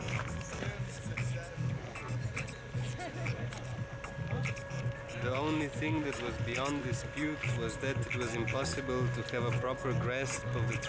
River Drava, Maribor, Slovenia - polenta festival activity
during the polenta festival, various groups and projects perform at the so called beach near river Drava. here: improvised reading of texts against heroism.
(SD702 Audio technica BP4025)
30 July 2012, 18:30